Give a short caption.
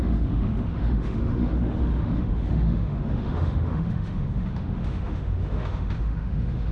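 Wheels of a rolling carry-on suitcase running along a jet bridge floor, with footsteps, making a steady low rumble.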